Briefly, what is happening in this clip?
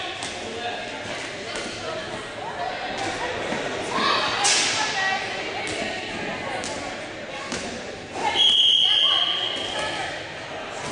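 Dodgeballs bouncing and thudding on a hardwood gym floor, with players shouting in the echoing hall.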